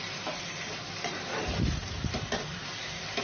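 Mushrooms, onion paste and green chillies sizzling in a frying pan as a spatula stirs them, scraping and knocking against the pan several times, with a louder thud about one and a half seconds in. The mushrooms are frying in the water they have released.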